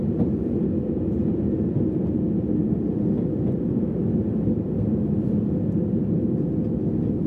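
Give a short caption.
Inside the cabin of a JR Hokkaido 789 series electric limited express.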